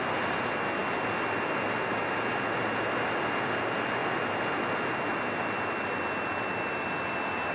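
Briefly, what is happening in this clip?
Radio-controlled model airplane's motor and propeller heard from a camera mounted on the plane: a steady high whine over rushing wind noise.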